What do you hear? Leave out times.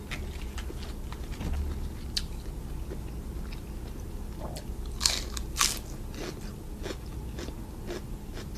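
Close-up chewing and crunching of crisp romaine lettuce and grilled cuttlefish, with irregular wet mouth clicks.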